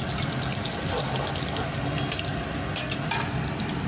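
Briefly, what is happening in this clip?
Hot oil sizzling steadily in a metal kadai as fried hilsa fish pieces are lifted out with a steel spatula, with a few sharp clicks of the spatula knocking against the pan.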